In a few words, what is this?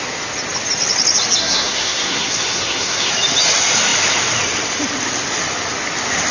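river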